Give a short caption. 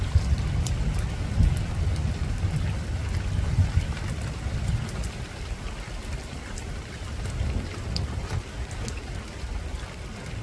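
Rain falling on a rooftop: a steady hiss with scattered sharp drips, over a deep continuous rumble.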